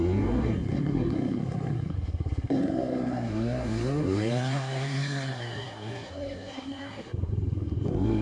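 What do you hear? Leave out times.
ZUUM CR300NC enduro motorcycle engine heard from on board, revving and labouring up and down under load on a steep off-road climb.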